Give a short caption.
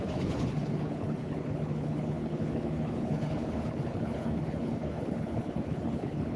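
Inside a Volvo B9TL Enviro400 double-decker bus under way: its straight-six diesel engine drones steadily, with road and body noise throughout.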